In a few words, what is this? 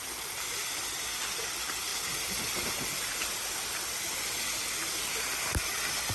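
goose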